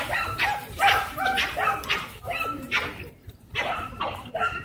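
Dogs barking in quick, repeated barks during rough play, with a brief pause a little past halfway.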